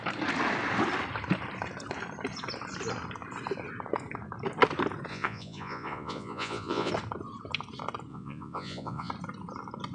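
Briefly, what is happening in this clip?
Water splashing as a bucket is dipped.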